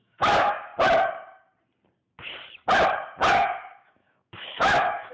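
A dog barking loudly at close range: about five barks, mostly in pairs about half a second apart.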